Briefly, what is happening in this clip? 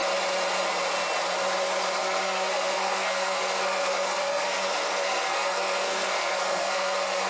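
Small electric transfer pump running steadily, drawing propylene glycol antifreeze from a bucket through a hose to fill a boiler heating system.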